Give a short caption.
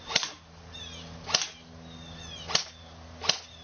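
Airsoft G36 rifle firing single shots on semi-auto, each a sharp snap. There are about thirty shots at an uneven pace.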